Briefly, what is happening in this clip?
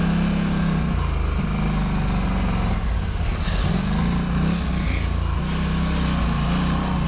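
Polaris Scrambler ATV engine running under load while riding off-road, its note rising and falling several times as the throttle is opened and backed off.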